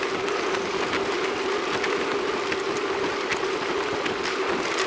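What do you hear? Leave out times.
Riding noise from a moving road bike, picked up by a rear-facing camera on the bike: a steady rush of tyres rolling on asphalt and wind, with a constant hum and frequent small rattles and clicks.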